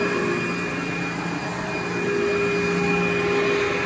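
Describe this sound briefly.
Upright vacuum cleaner running on carpet.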